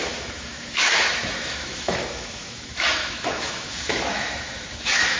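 Soft thuds of trainers landing on a rubber floor mat during Spider-Man climbs, each foot stepping up beside the hand in turn. About seven thuds come roughly a second apart, and the one about a second in is the loudest.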